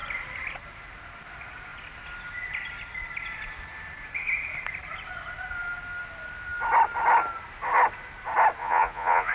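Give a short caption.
Chickens calling.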